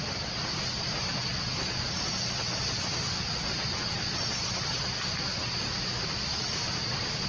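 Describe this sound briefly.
Steady high-pitched drone of insects.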